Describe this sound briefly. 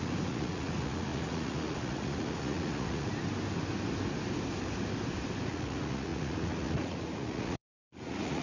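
Whitewater rapids, the river rushing steadily through class 3–4 rapids over boulders.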